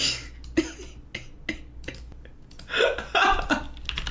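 A man's stifled, breathy laughter: a short burst at the start, a few light mouse clicks, then another brief laughing sound about three seconds in.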